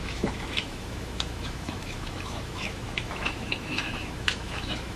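Close-up chewing of a Flamin' Hot Cheetos-crusted fried chicken wing: faint, scattered crunchy clicks of the coating being bitten and chewed.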